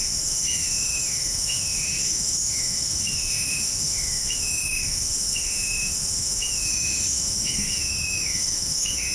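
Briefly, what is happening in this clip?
Daytime insect chorus of cicadas and crickets: a steady high shrill drone.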